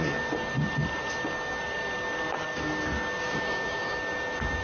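A steady mechanical hum with a faint high whine running through it, and a few faint short sounds: a couple about a second in, one halfway through, and one near the end.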